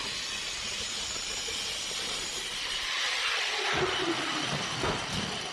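Angle grinder with a cutting disc cutting into a steel tank, a steady hiss. About three and a half seconds in, a few metal knocks follow as the cut tank is handled.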